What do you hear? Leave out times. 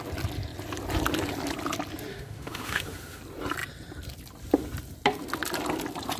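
A long spatula stirring tripe frying in ghee in a large aluminium pot: wet stirring and bubbling, with irregular clicks and knocks of the spatula against the pot.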